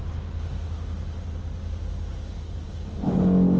Rijeka, Croatia, Sunday Work - Sunday Work
AKG C414 Blumlein
23 March 2013, ~13:00